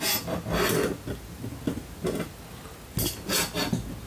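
Small clicks and scraping of parts being handled: a steel ruler and the front takedown pin working against an AR-15 lower receiver while the spring-loaded takedown pin detent is pushed back into its hole. The clicks are scattered, with a couple of sharper ones near the end.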